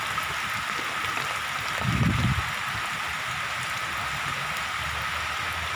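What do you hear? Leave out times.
Shallow, fast-flowing floodwater running across a submerged path: a steady rushing hiss. A short low thump.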